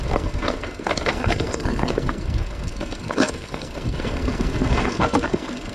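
Mountain bike rolling over a stony trail: a steady low rumble of tyres on the ground, with many quick clicks and rattles from the bike and stones.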